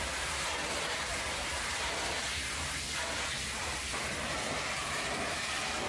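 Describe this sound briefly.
High-pressure washer jet hissing steadily against the stainless-steel side of a tanker, with a low steady hum underneath.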